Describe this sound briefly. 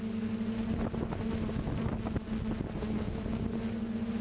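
Quadcopter drone's electric motors and propellers humming steadily, heard from the drone's own onboard camera, with wind noise on the microphone.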